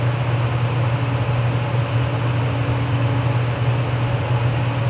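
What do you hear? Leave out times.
Steady low hum with a hiss over it: constant background noise from the recording setup, with no other event.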